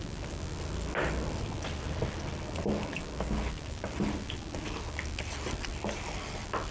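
Wooden spoon stirring wet cornbread dressing in a large mixing bowl: soft squelching of the moist crumbs with irregular light knocks of the spoon against the bowl, the sharpest about a second in and several close together near the end.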